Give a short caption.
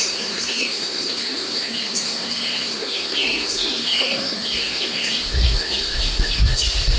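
A mountain stream rushing steadily.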